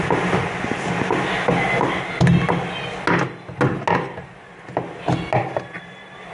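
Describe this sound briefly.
Irregular knocks, taps and metallic clatter of hand tools and parts being worked on the underside of a washing machine, at its V-belt and gearbox pulley.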